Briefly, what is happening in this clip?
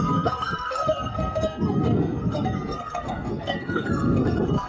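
A herd of goats on the move, many of them wearing bells.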